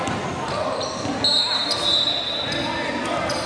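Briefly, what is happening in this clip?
Indoor basketball game on a hardwood court: a ball bouncing, sneakers squeaking and players calling out, all echoing in a large gym.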